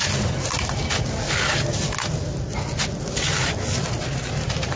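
Gritty crushed stone chips crunching and rattling as hands squeeze handfuls and let them fall back into a plastic tub: irregular crisp clicks and crackles over a steady low hum.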